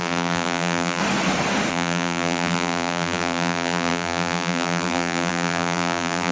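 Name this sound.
stream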